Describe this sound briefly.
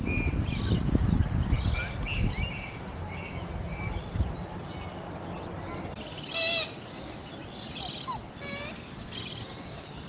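Many birds chirping and calling.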